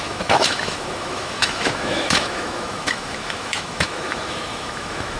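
Footsteps on a rocky forest trail: a few irregular, sharp steps and scuffs of shoes on stone and dirt, spaced out with gaps between them.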